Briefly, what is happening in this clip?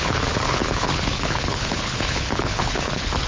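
Heavy rain falling on an umbrella overhead: a dense, steady patter of countless individual drops.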